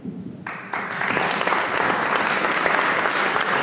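Audience applauding. It breaks out less than a second in and holds at a steady level.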